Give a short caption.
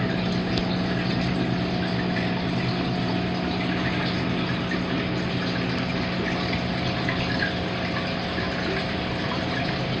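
Aquarium water trickling and splashing steadily from the pump-driven circulation.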